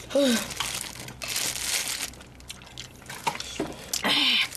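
Disposable plastic gloves crinkling and rustling as gloved hands handle and pull apart chicken feet.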